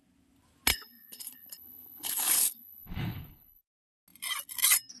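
A sharp metallic clink with a short ring about a second in, followed by a hissing swish, a low whoosh and two more quick swishes. A steady high tone sets in near the end.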